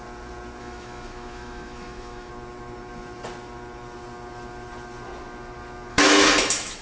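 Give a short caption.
Tensile testing machine running with a steady hum while it pulls a stainless steel worm-drive hose clamp.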